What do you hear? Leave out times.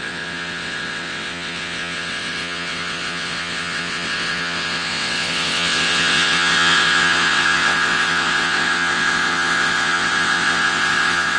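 Apolo 300-bar portable PCP air compressor running steadily with a rapid pumping beat and a high whine as it pumps an air rifle to near its 300-bar limit.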